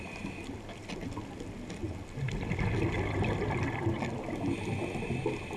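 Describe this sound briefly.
Muffled underwater bubbling of a scuba diver's exhaled breath from the regulator, heard through a camera's waterproof housing. It rises and falls in irregular bursts.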